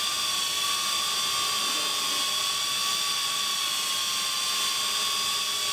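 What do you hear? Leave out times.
XK X300 quadcopter's four motors and propellers whining steadily as it hovers, held in place by its optical-flow positioning.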